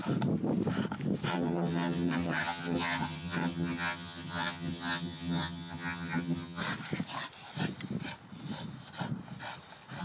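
Staffordshire bull terrier vocalising in short, rapid bursts, a few a second, louder in the first half.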